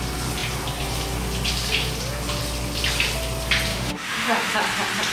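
Shower water pouring from an overhead shower head and splashing onto a tiled floor around a person's feet. A low rumble under the splashing drops away about four seconds in.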